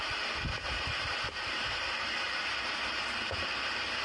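Steady background hiss, with a few low handling bumps in the first second and a single short clink about three and a half seconds in, as of a utensil touching crockery.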